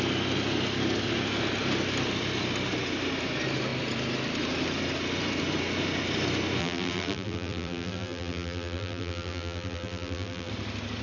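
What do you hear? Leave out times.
Side-by-side UTV engine running while driving over a rocky dirt trail, a steady low drone.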